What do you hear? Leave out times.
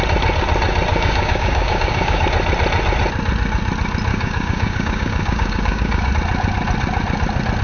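Single-cylinder diesel engine chugging as it starts up.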